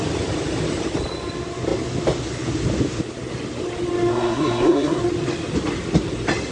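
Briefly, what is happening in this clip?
The train's electric locomotive air horn sounding repeatedly as the train runs.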